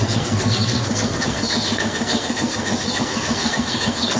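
Stuart No. 8 horizontal model mill engine running smoothly on compressed air. It makes a quiet, fast, even chuff of air exhausting from the cylinder with each stroke.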